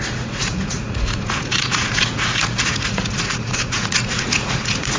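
Scissors cutting through stencil paper: a run of faint, irregular snips and paper crinkles.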